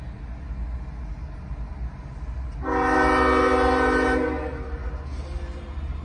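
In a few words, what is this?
train horn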